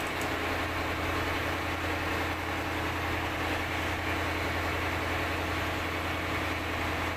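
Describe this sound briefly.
Purse-seine fishing boat's inboard engine running steadily with a low drone, working under load as it tows another purse seiner whose engine has broken down.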